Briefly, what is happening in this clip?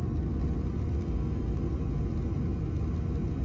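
Boeing 737-800's CFM56 turbofan engines heard from inside the cabin over the wing, running steadily with a heavy rumble and a steady whine early in the takeoff roll.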